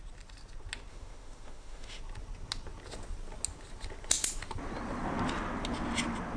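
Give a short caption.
Wires and plastic connectors being handled at a car's fuse box: a bundle of wires rustling and scraping, with many small irregular plastic clicks as connectors and fuse-box covers are pushed and clipped into place.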